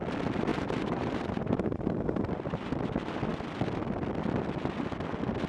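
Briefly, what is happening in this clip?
Wind rushing over the microphone of a moving motorcycle, a steady noise that flutters constantly, with the running motorcycle underneath it.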